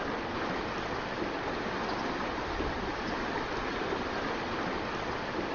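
Steady rush of a small river's flowing water, an even, unbroken noise.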